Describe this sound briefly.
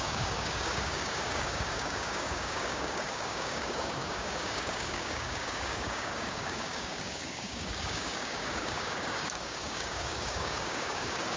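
Flowing water rushing steadily.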